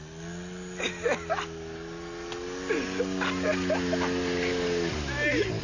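A vehicle engine running steadily, its pitch creeping up slightly and then dropping about five seconds in, with a few brief distant voices over it.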